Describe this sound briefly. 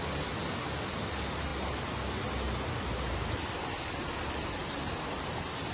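River water rushing over small rapids: a steady, even noise with no break.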